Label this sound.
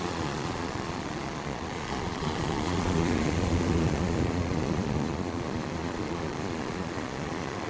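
ocean waves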